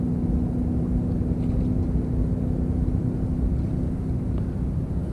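Steady low rumble of wind and water noise with the steady hum of a boat motor running, the hum fading out about four and a half seconds in.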